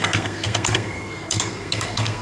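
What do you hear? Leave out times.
Computer keyboard being typed on: a dozen or so sharp key clicks in irregular runs, over a faint steady hum.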